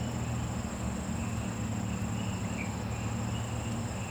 Shuishang Ln., 桃米里, Puli Township - frogs sound
Frogs chirping
Zoom H2n MS+XY
18 April, ~19:00